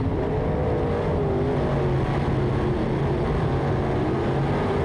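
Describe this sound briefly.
Dirt modified race car's V8 engine heard on board at racing speed, running loud and steady.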